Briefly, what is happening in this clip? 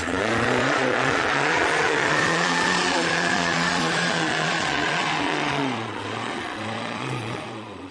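Lada Niva engine revved hard and held at high revs while the 4x4 churns through deep mud.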